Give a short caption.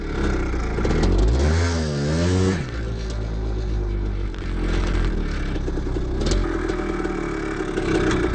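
Dirt bike engine running under load on a trail.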